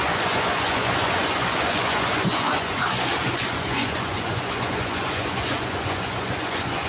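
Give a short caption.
Hand masonry work with mortar.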